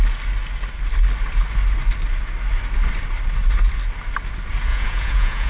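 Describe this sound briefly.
Mountain bike descending a dirt forest trail: tyres rolling over the dirt and the bike rattling, under gusty wind rumble on the microphone, with a few sharp knocks from bumps.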